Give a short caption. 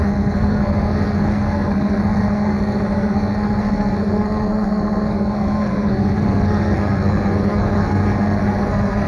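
Multirotor drone's electric motors and propellers, heard close from the aircraft itself: a loud, steady hum with a strong low tone and higher overtones over a rough rumble, unchanging as it slowly climbs.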